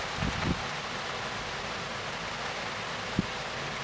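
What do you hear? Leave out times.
Steady rain falling in a thunderstorm downpour, heard as an even hiss.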